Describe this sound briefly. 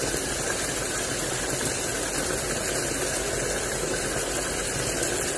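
Steady rush of running water from a small cascade pouring into a stream pool.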